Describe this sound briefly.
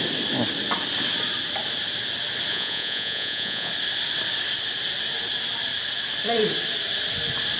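Steady high-pitched drone of insects.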